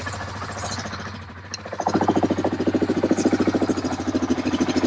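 Yamaha Grizzly 700's single-cylinder engine running, with a loud fast, even pulse from about two seconds in after a quieter stretch. Its firing sounds two-stroke-like, which the owner says it has always done.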